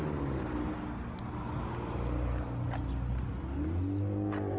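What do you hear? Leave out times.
A car engine running close by.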